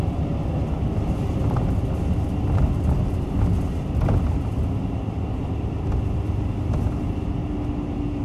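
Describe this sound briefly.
Diesel city route bus of type PKG-RA274KAN heard from inside while driving: the engine and drivetrain drone steadily, their pitch and loudness shifting as the bus speeds up and eases off, with a few light rattles and clicks.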